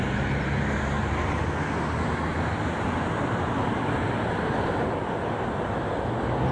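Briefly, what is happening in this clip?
Boeing 747-8F freighter's four GEnx turbofan engines on final approach: a steady, loud jet engine noise that holds level as the aircraft draws near.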